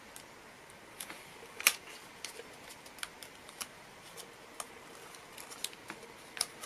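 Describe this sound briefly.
Origami paper being folded and creased by hand: scattered soft crinkles, clicks and taps of paper and fingertips.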